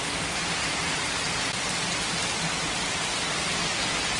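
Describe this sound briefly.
A steady, even hiss like falling rain, unchanging throughout, with a few faint ticks.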